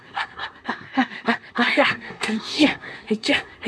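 A person panting and grunting in quick, irregular breathy bursts, about three a second, voicing a puppet's exertion.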